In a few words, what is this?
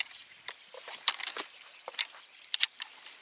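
fishing gear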